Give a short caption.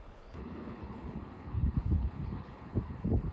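Wind buffeting the microphone in irregular low gusts over a faint outdoor hum.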